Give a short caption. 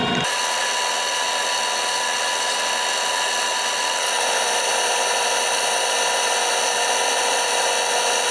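Metal lathe running, feeding a twist drill from the tailstock into spinning aluminium stock: a steady machine whine made of several fixed tones.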